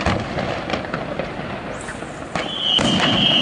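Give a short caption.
Aerial fireworks display: a steady run of sharp bangs from shells launching and bursting over continuous background noise.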